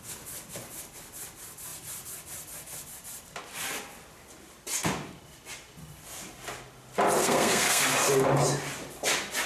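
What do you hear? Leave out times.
Work sounds of dough and metal baking trays being handled on a stainless steel table.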